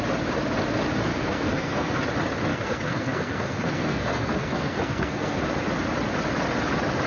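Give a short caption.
Jaw crusher running and crushing stone: a loud continuous grinding rattle over a low machine drone.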